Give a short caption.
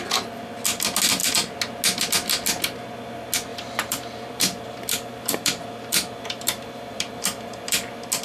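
Front-panel switches of a Tenma 72-320 oscilloscope clicking over and over as they are worked through their positions to clean dirty contacts with contact cleaner.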